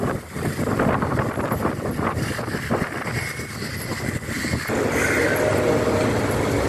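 Wind buffeting the microphone; about four and a half seconds in, a steady motor hum sets in.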